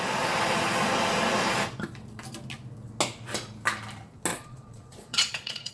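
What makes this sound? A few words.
heat gun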